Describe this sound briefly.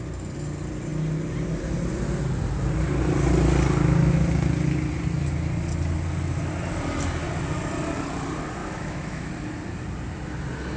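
Road traffic.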